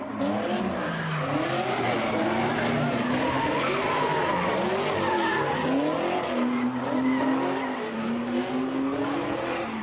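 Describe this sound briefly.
Cars doing donuts and burnouts: engines revving up and down over and over, with tyres squealing and skidding on the pavement.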